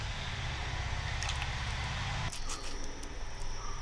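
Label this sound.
coconut milk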